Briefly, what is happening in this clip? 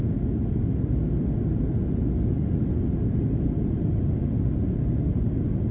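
Steady low roar inside the cabin of a Boeing 787-8 in flight, from its two GEnx-1B turbofans and the airflow, heard from a window seat over the wing.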